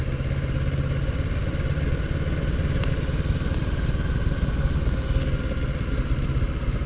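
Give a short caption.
Kawasaki Z650 motorcycle's parallel-twin engine running at low, steady revs while riding down an unpaved dirt road, its note slowly rising and falling. Occasional clatter comes from the bumpy surface.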